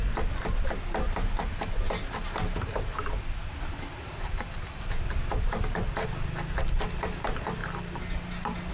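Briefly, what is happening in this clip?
Steel wood chisel being struck into hardwood, sharp taps in quick clusters of four to six, chopping along a mitre joint.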